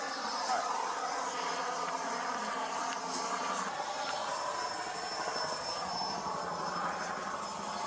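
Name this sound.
road traffic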